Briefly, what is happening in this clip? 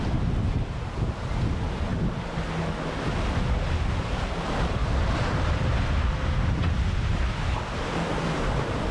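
Waves and wash rushing along the hull of a sailboat running before a following sea, with steady wind buffeting the microphone.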